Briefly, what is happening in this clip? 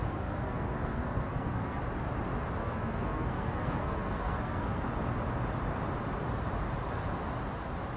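Steady low city rumble: a circling police helicopter heard against ongoing urban traffic.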